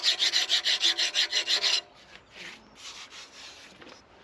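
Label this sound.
file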